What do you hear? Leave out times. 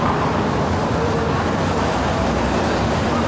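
City street ambience.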